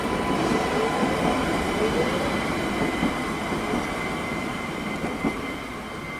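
ÖBB Cityjet (Siemens Desiro ML) electric multiple unit running past, with a steady electric whine, short rising whines from the drive and rolling wheel noise. There are two sharp clicks from the wheels over the track, and the sound fades a little toward the end as the train draws away.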